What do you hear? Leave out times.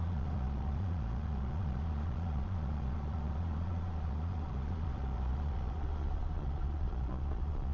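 1973 Ford F350 pickup driving steadily, its engine heard from inside the cab. The engine note steps to a different pitch a few times.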